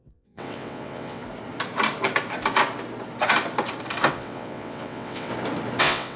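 Plastic clicks and knocks as hands handle a small pet hair dryer unit, plugging in its cord and pressing on its casing and front grille. Underneath is a steady hiss that starts abruptly about half a second in.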